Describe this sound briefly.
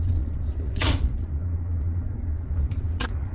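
Scattered sharp clicks and small crackles of a plastic CD being handled while its printed top layer is peeled off.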